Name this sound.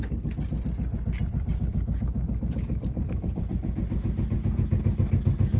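diesel engine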